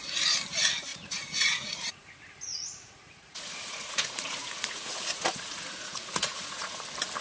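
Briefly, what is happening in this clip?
Food frying in a pan while it is stirred: a steady sizzle with the scrape and clink of a stirring utensil against the pan.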